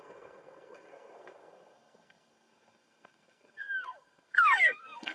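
The echo of a muzzleloader shot dies away over the first two seconds. Then, from nearly four seconds in, a run of loud cow-elk mews: squealing calls that each slide steeply down in pitch, three or four of them, the last held longer.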